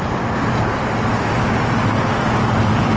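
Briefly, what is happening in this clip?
Road traffic at a multi-lane intersection: cars and trucks passing with a continuous tyre and engine noise.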